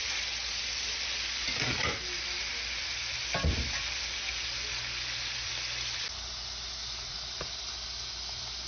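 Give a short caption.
Tied beef braciole rolls searing in hot oil in a skillet, sizzling steadily.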